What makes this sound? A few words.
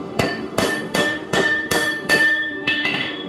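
hammer on anvil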